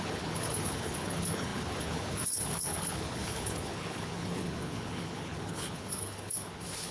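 A few sharp, light clicks and taps from a pencil and a paper sheet being handled: three close together about two seconds in, and one more near the end, over a steady low hum.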